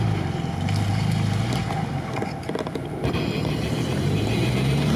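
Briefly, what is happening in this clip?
ZAZ-968M Zaporozhets' air-cooled V4 engine revving up and falling back again and again as the car drives slowly off-road.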